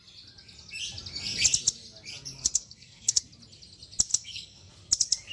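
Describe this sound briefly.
Blue nuthatch calling.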